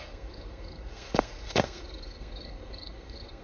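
Two footsteps on a hard floor, a little under half a second apart, about a second in, after a brief rustle at the start. A faint, high chirping repeats in the background from about halfway through.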